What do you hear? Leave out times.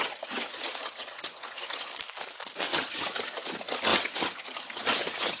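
Clear plastic packaging around bags of diamond painting drills crinkling and crackling as it is handled and unwrapped.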